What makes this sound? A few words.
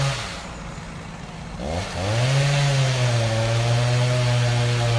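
chainsaw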